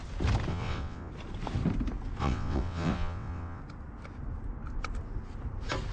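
A handful of sharp knocks and bumps from a landed smallmouth bass and gear being handled in a kayak, over a low wind rumble on the microphone.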